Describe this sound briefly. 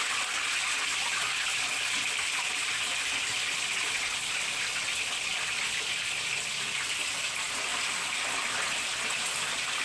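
Catfish pieces frying in hot oil in a wok.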